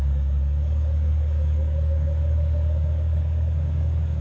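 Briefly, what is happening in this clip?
Jeep Cherokee driving across sand, its engine and tyres making a steady low drone heard close up from the side of the vehicle.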